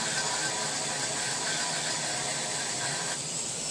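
Flexible-shaft power carver running with a Kutzall carbide burr, grinding into a wooden sculpture: a steady hiss of cutting with a motor whine, the higher whine dropping away about three seconds in.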